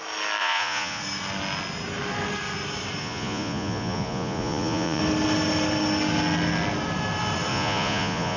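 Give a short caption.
Align T-Rex 450 Sport electric RC helicopter in flight: a steady whine from the motor and rotor blades.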